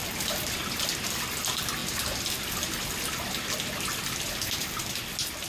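Small garden waterfall: water splashing steadily down a rock face, with a few sharper splashes and drips over the top.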